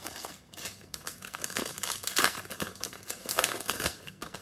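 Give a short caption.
Wrapper of a Panini Select football card pack being torn open and crinkled by hand.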